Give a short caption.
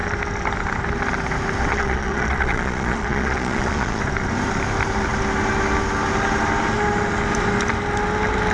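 Dirt-track race car's engine running hard, heard from inside the cabin over rumbling tyre and wind noise, its pitch wavering gently up and down with the throttle through the laps.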